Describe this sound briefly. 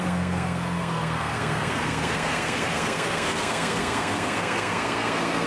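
Jet engines of an Airbus A320-216 airliner (CFM56-5B turbofans) running at taxi power as the aircraft taxis: a loud, steady rushing hum with a low drone underneath.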